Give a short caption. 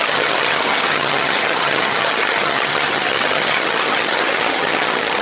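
Beef ribs and a burger patty sizzling over an open-flame grill: a steady hiss of cooking fat with a few sharp pops.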